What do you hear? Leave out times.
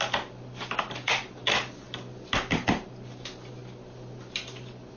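Large plastic toy building blocks being snapped onto a block wall and pressed down by hand: irregular sharp plastic clicks and clatters, coming in busy clusters.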